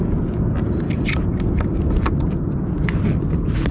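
A fishing landing net and rod being handled, giving scattered light clicks and rustles with a sharper click near the end, over a steady low rumble.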